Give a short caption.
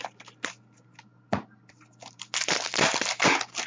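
Hockey card pack wrappers being torn open and crinkled, in three bursts of crackling.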